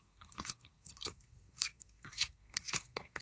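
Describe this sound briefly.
Dense sticky clicking and crackling as soft modelling clay is picked out of a mould tray by hand.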